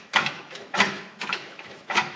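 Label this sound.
floor jack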